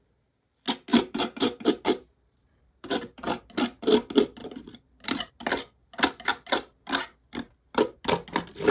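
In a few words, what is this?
tapping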